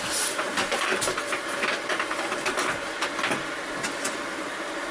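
Handling of a large plastic canister: a quick string of small clicks and hollow plastic knocks as its screw cap is worked, dying away after about three and a half seconds.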